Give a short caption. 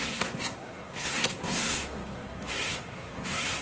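A cloth rubbing over a stained wooden stool base: faint, irregular swishes with each wipe stroke as the finish is worked into the wood.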